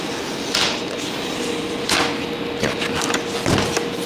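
Several short, sharp crackles and taps of self-adhesive vinyl film and its paper release liner being handled and lifted off a shelf board, over a steady faint hum.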